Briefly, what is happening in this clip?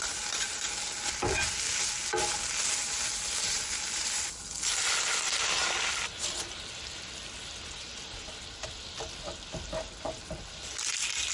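Cooking in a nonstick frying pan: ham slices sizzle under a steady hiss, with metal tongs clicking against the pan.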